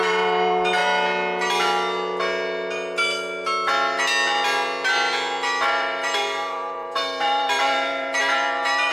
Bd Joseph Hentgès, Seclin, France - Collégiale de l'église St-Piat - Seclin
Collégiale de l'église St-Piat - Seclin (Nord)
Avec le Maître carillonneur Thomas Roeland.